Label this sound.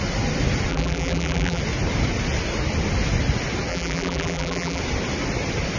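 floodwater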